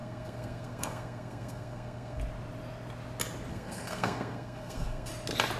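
Objects being handled on a workbench: a handful of scattered clicks and knocks, the louder ones near the end, over a steady low hum.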